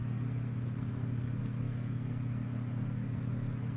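Steady low electrical hum, with a few faint, soft rustles of trading cards being slid off the top of a stack by hand.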